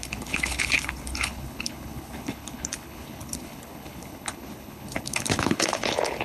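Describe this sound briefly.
Crunching and crackling of ice-glazed twigs and icy crusted snow close to the microphone, coming in short irregular bursts.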